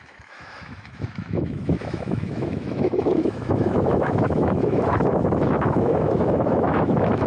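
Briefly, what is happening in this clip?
Wind rushing over an action camera's microphone, mixed with mountain bike tyres rolling on a dusty dirt trail during a fast descent.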